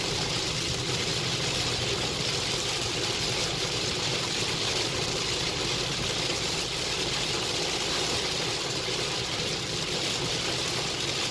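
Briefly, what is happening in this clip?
Heavy rain pelting a car's roof and windshield, heard from inside the cabin, over the rumble of tyres and engine on a wet road.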